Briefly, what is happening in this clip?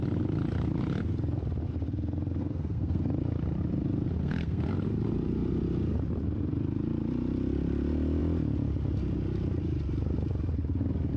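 Single-cylinder sport quad engine running on a trail ride, its revs rising and falling with the throttle. Now and then the machine rattles and clatters over rough ground.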